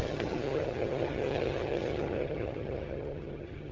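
Deep, rushing rumble of an explosion at sea rolling away, with no clear pitch, easing off over the last second.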